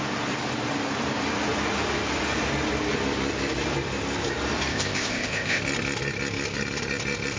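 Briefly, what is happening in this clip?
Freshly rebuilt Mazda 12A twin-rotor rotary engine of an 1984 RX-7 idling steadily while it warms up.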